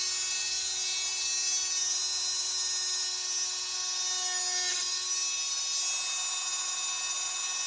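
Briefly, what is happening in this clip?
Corded handheld power tool cutting holes in thin-wall 6-inch PVC pipe, its motor whining continuously.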